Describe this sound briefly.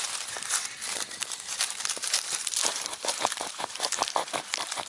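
Rustling handling noise in dry leaves.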